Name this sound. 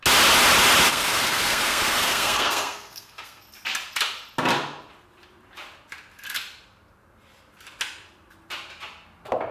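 rifle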